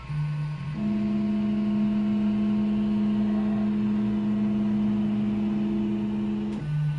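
Stepper motors of a Prusa i3 MK2S 3D printer whining as the print begins: a couple of short moves, then one long steady move of several pitches from about half a second in, lasting about six seconds and stopping near the end.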